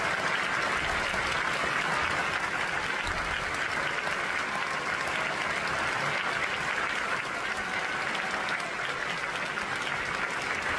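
Concert-hall audience applauding steadily: dense, sustained clapping from a large crowd, which cuts off abruptly near the end.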